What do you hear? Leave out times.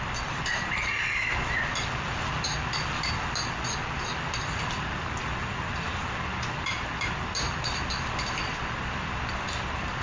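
Metal spoon clicking and scraping against a ceramic plate, with eating sounds, as short irregular clicks over a steady low hum.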